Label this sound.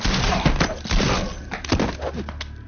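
gunshot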